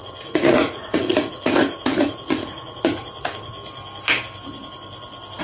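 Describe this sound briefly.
Chopped spinach shaken and pushed by hand out of a plastic colander into a plastic bowl: rustling leaves and light knocks and scrapes of plastic.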